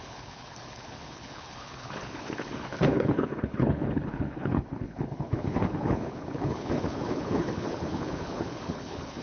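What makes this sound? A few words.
thunder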